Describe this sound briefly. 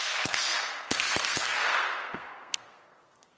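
Remington 597 semi-automatic .22 Long Rifle fired in a quick string at a steel plate: a sudden sharp first shot.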